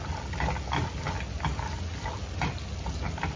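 Mixed nuts toasting in butter in a nonstick frying pan, stirred with a silicone spatula. Irregular clicks and scrapes of the nuts and spatula against the pan sound over a light, steady sizzle.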